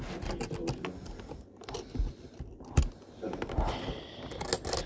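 Irregular clicks, knocks and scrapes of small objects being handled close to the microphone, with one sharper knock about three seconds in.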